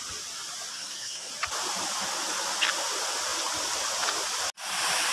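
Waterfall and river water rushing steadily, a little louder from about one and a half seconds in, with a momentary dropout about four and a half seconds in.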